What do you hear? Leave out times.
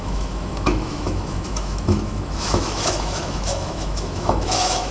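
Pneumatic combination steel strapping tool working a steel strap: mechanical clicking and ratcheting as it tensions and seals.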